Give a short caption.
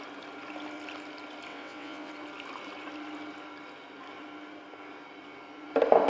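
Steady motor hum of a slow juicer running while freshly pressed juice is poured from its jug through a sieve, the liquid trickling.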